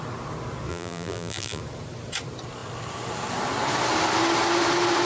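Three sharp clicks, then the cooling fans of a 600 W LED plant grow light start up: a whir that rises over a couple of seconds and settles into a steady hum with a clear tone.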